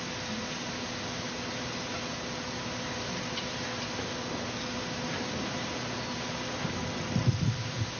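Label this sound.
line noise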